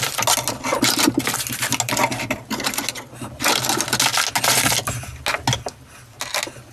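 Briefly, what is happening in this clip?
Clear plastic wrapping crinkling and rustling as T5 LED grow-light tubes are unwrapped, with clicks and knocks as the tubes and their cable connectors are set down on a painted wooden frame.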